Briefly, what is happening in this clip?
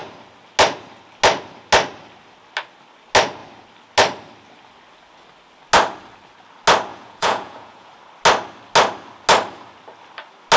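A hammer striking nails into wood.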